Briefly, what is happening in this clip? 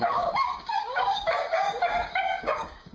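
Dog whining and yelping in a rapid run of short, high cries, excited at greeting its owner.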